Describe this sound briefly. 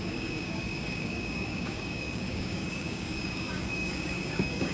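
Steady interior noise of a passenger transport vehicle.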